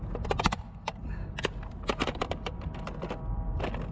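Plastic Swiffer mop being wrenched apart: a rapid, irregular run of sharp plastic clicks and cracks as the mop head is held down underfoot and the handle is forced off it.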